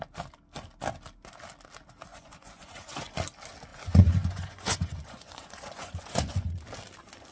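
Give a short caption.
Plastic courier mailer bag being torn open and crinkled by hand: dense rustling and crackling of the plastic.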